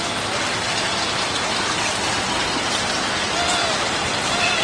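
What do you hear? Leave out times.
Steady outdoor hiss like running water.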